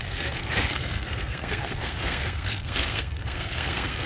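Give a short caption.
Irregular crunching and rustling over a steady low rumble.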